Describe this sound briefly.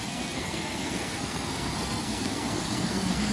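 Mountain stream running high after heavy rain, rushing and splashing over rocks at a cave mouth.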